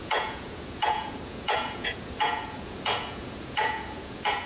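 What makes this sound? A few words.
clock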